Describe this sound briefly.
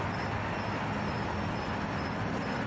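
Insect chirping: thin, high, evenly spaced chirps repeating steadily, over a low, even hum and hiss.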